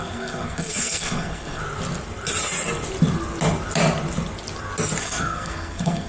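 A spatula stirring thick goat-lung gravy in a metal kadai: scraping strokes against the pan every second or two, with a couple of sharp knocks about three and a half seconds in.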